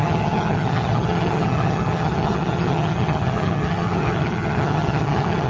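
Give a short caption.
Indo Farm tractor's diesel engine running steadily under load while pulling a disc harrow through tilled soil.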